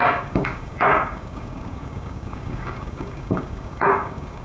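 A handful of sharp knocks of a screwdriver handle and a leather bit holder full of metal bits being handled on a wooden workbench. The loudest knocks come near the start, about a second in, and near the end.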